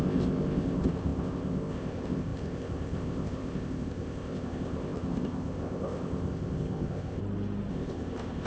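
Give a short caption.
Cub Cadet zero-turn mower's engine running steadily under load while mowing, a continuous even hum that holds its pitch.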